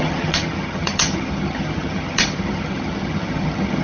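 A few small, sharp clicks of small plastic shock-tool parts knocking together as they are handled and fitted, the loudest a little past halfway, over quiet room tone.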